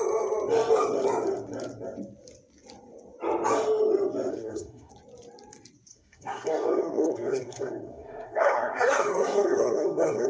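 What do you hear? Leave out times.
Shelter dogs barking again and again, first in long overlapping runs.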